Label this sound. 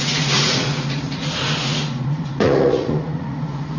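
shower water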